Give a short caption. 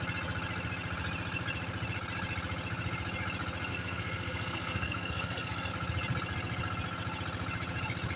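Motor of a bangka outrigger boat running under way at a steady, unchanging pitch.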